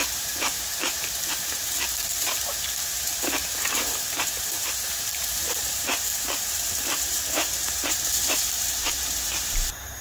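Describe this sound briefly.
Breaded frozen chicken pieces sizzling in oil in a non-stick frying pan.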